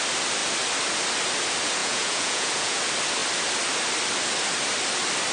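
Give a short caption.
Steady FM receiver hiss with the squelch open: a software-defined radio demodulating a 10-metre FM channel with no carrier on it, so only noise comes through. The even hiss shows the repeater's signal has dropped.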